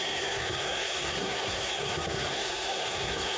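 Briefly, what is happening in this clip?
Electric hand mixer running in a stainless steel bowl, beating flour into whipped egg whites. The motor whines steadily.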